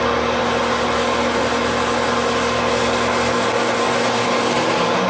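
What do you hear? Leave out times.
A cloth rubbing over a flat wooden surface as finish is wiped on, a steady soft rubbing noise with a faint hum underneath.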